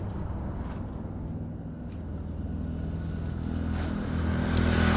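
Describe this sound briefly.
Highway traffic: motor vehicles passing close by over a steady road roar.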